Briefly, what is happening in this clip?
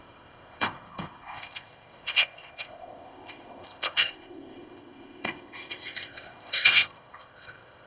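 Skid steer idling with a steady hum, under a string of short, sharp metal knocks and clanks from someone climbing onto the machine.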